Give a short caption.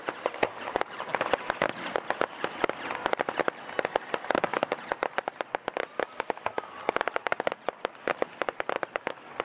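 Fireworks display: aerial shells bursting one after another, with dense, continuous crackling and popping throughout.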